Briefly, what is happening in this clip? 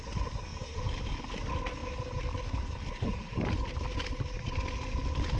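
Mountain bike descending a rough dirt trail at speed: tyres running over dirt and leaf litter, with wind rumbling on the microphone.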